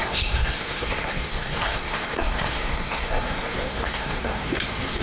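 Spoons and serving utensils clicking and clinking against metal alms bowls and dishes as food is served, over a steady high drone of crickets or other insects.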